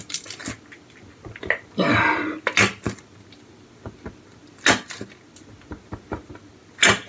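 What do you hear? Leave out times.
A nearly empty mayonnaise bottle being squeezed and smacked over a bowl of pasta to get the last of it out.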